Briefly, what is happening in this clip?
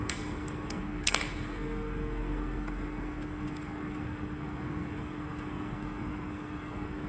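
Small plastic cable plugs and a jack plug being handled and fitted to a smoke detector: a few small clicks and taps.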